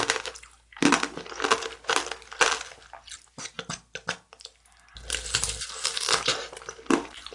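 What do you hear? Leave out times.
Close-miked biting and chewing of fresh white strawberries: wet, crunchy mouth sounds in quick irregular strokes.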